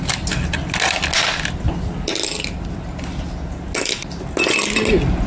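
Ice cubes dropped one at a time into a glass mug, several sharp clinks against the glass over a low steady hum.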